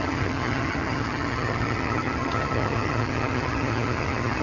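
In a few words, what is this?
traffic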